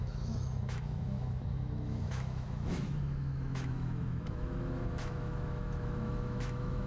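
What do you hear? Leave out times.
Yamaha MT-09 Tracer's three-cylinder engine idling and pulling away at walking pace, with occasional sharp clicks.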